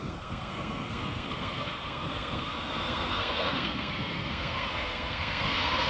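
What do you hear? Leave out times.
Jet airliner engines on the runway: a turbine whine that slowly falls in pitch.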